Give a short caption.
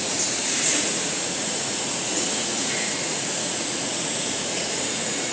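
Toilet paper converting machinery running steadily, a continuous mechanical din with a strong high hiss.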